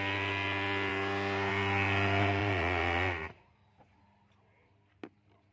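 Swingfog thermal fogging machine's pulse-jet engine running with a steady loud buzz while fogging. The sound cuts off abruptly about three seconds in, leaving a faint hum and a single click.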